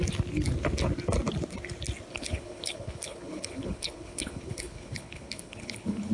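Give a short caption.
A cat chewing and licking soft, crumbly white cheese close to the microphone: a quick, irregular run of mouth clicks and smacks.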